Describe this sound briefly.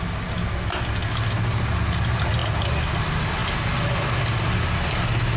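A metal spoon stirring thick cheese and leek soup in a stainless steel pot, scraping and clinking against the pot.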